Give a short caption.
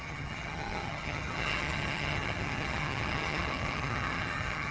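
Steel roller coaster train running on its track, wheels rumbling and clattering.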